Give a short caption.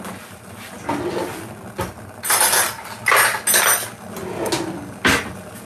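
A metal spoon and kitchen utensils clinking and knocking.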